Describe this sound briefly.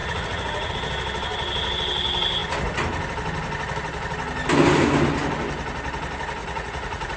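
Hero Passion Pro BS6's fuel-injected single-cylinder engine idling steadily while its idle-speed (RPM) screw is set at the throttle body.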